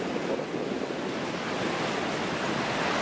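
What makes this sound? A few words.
surf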